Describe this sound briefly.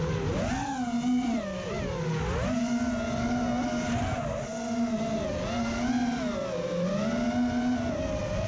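Brushless motors and propellers of an FPV racing quadcopter, heard from its onboard camera: a continuous whine whose pitch swings up and down constantly with the throttle as it banks and turns.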